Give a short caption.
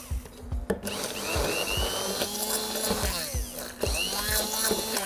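Hand-held immersion (stick) blender puréeing tomatoes and blueberries in a steel saucepan. It is switched on and off over and over, its motor whining up and dropping back each time, with clicks of the blade against the pot.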